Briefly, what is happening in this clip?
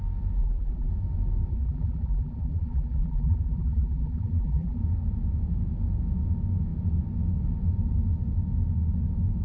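Car driving: steady low road and engine rumble with a faint constant whine.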